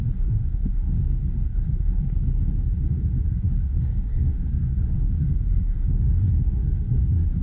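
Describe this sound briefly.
Steady low rumble of a car driving at road speed, engine and tyre noise heard inside the cabin.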